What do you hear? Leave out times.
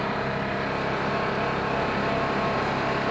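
Engine running steadily, with a steady whine above it for much of the time.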